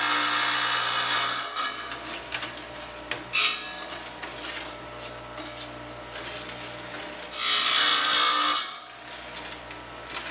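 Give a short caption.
Tabletop tile saw's diamond blade grinding through ceramic tile in a series of passes for close parallel relief cuts that rough out a circle. Each cut is a loud grinding over the motor's steady hum, dropping back to the hum in the short gaps between passes.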